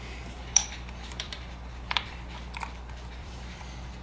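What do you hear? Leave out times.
A few faint, light metallic clicks and taps as the oil filter cover and its bolts are handled and set in place on a dirt bike engine, over a steady low hum.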